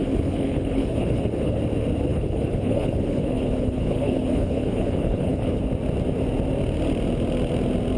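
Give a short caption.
Honda Foreman 500 ATV's single-cylinder four-stroke engine running at steady cruising speed, its note shifting slightly now and then, under a steady rush of wind and tyre noise on a gravel track.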